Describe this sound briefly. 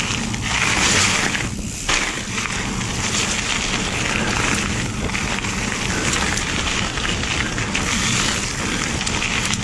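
Mountain bike running fast down a gravel trail: a steady rush of tyre noise and wind buffeting the camera's microphone, with scattered short knocks from bumps.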